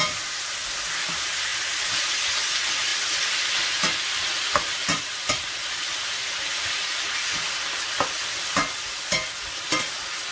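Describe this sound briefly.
Diced chicken and onions sizzling in a stainless steel frying pan, with a metal spatula scraping and clicking against the pan now and then as it is stirred.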